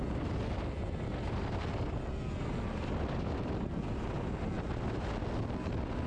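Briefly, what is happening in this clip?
Yamaha YZ125 two-stroke dirt bike engine running hard under throttle.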